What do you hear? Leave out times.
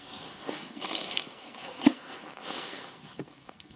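Irregular rustling and scraping handling noises close to the microphone.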